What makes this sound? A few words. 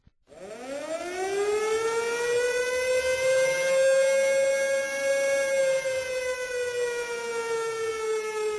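siren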